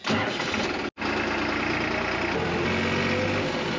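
Diesel engine of a blue New Holland tractor running steadily as it drives, heard close up from the driver's seat. It comes in suddenly just after the start, with a brief dropout about a second in.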